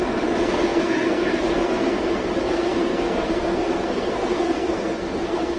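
NYC Subway R62A car running through a tunnel, heard from inside the car at the front window: a steady rumble of wheels on rail with a steady hum over it. Near the end the hum stops and the sound grows quieter.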